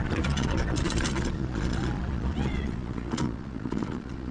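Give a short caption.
Wiegand summer bobsled running down its metal trough: a steady low rumble of the wheels with frequent rattling clicks and knocks.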